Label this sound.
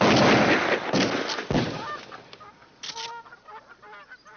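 shotgun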